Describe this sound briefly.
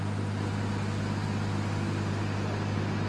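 Heavy machinery powering a crane-mounted rain rig runs with a steady low drone, under an even hiss of water spraying from the rig and falling as artificial rain.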